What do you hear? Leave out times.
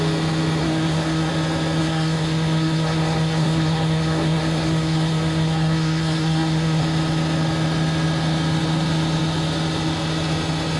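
Fadal CNC vertical machining center running steadily: an unbroken machine hum with a strong constant low tone and fainter steady whines above it.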